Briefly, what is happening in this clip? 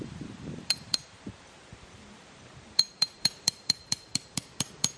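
Tent peg being hammered into the ground.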